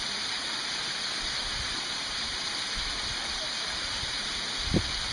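Waterfall pouring down a rock canyon: a steady, unbroken rush of falling water, with one brief low thump about five seconds in.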